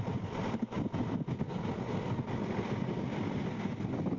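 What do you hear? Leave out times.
Passenger train coach running at speed, heard at its open doorway: a steady, loud running noise of wheels on the track, with no let-up.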